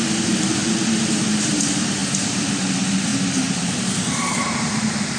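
A steady low mechanical hum, engine-like, with a couple of held tones. A short, fainter higher tone joins it about two-thirds of the way through.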